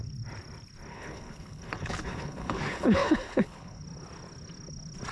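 A steady high-pitched insect drone (crickets), under the sloshing and squelching of footsteps wading through shallow water and mud, with a louder bout of squelches about three seconds in.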